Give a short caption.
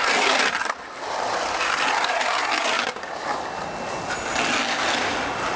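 Skateboard wheels rolling on concrete and the board's metal Independent trucks grinding along concrete walls and coping, in several grinds one after another, with a few sharp clacks of the board.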